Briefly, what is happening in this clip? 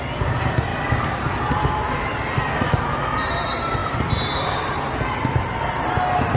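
Volleyball being served and played in a reverberant sports hall: sharp hits of hands on the ball scattered through the rally, over a steady babble of players' and spectators' voices.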